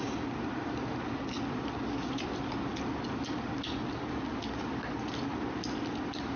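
People eating instant noodles with forks: quiet chewing with scattered light clicks of cutlery against bowls, over a steady low hum.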